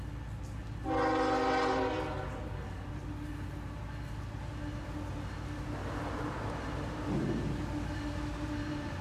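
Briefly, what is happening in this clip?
CSX freight diesel locomotives sounding their horn.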